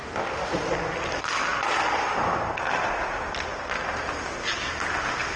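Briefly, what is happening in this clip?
Ice hockey sticks striking pucks and pucks hitting the goalie and the boards: several sharp cracks at irregular gaps, echoing through the arena, with skate blades scraping the ice in between.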